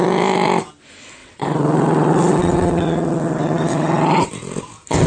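Jack Russell terrier growling in long, drawn-out steady growls that sound like a motorbike engine. The first growl breaks off about half a second in, a longer one follows after a short pause, and another begins near the end.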